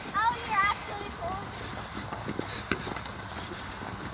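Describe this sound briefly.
Footsteps crunching through snow and a sled scraping along behind, a steady crunching and sliding with many small clicks. A child's short high voice sounds break in a few times.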